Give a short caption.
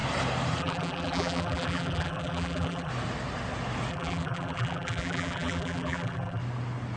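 Fishing boat's engine running with a steady low hum over the wash of water.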